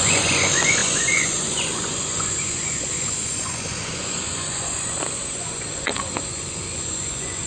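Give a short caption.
Walkera 4G6S flybarless micro RC helicopter's electric motor and rotor whining at a high pitch, swelling and fading as it flies about, with birds chirping.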